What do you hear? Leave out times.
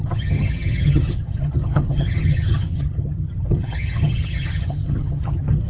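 Wind on the microphone and water around a small fishing boat.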